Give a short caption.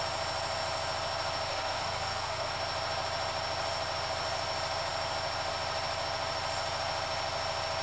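Hoover CA232 front-loading washing machine in its final spin, the drum turning at a steady speed with a steady high-pitched motor whine over the running noise.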